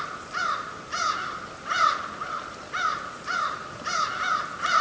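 A bird giving a steady series of short, harsh calls, about two a second.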